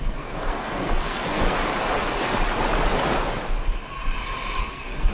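Small waves washing onto a sandy beach, the surf swelling and easing every second or two, with wind rumbling on the microphone.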